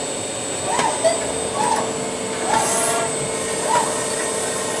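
Crankshaft milling machine running, its twin disc cutters machining a spinning crankshaft: a steady hum and whine with short rising-and-falling squeals every second or two, and a brief hiss about two and a half seconds in.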